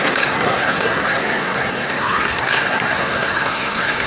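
LEGO Great Ball Contraption modules running: small plastic balls clicking and clattering through Technic lifts and chutes in irregular sharp clicks, the loudest near the start and a little past halfway. A background of indistinct voices runs underneath.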